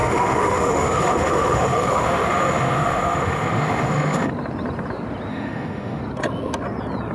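A passing train dying away into the distance. Its rumble, with a steady high hum, fades and then drops away suddenly about halfway through, leaving faint background sound with two small clicks.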